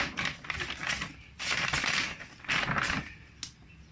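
A large sheet of drawing paper rustling and crinkling as it is handled and turned over. The noise comes in several rough bursts over about three seconds, then it goes quieter.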